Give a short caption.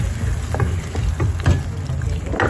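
Tomato bolognese sauce sizzling and bubbling in a nonstick wok as it is stirred with a spatula.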